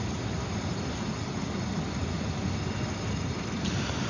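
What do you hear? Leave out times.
Freight train of autorack cars rolling past: a steady low rumble of wheels on rail, with a few brief high tones.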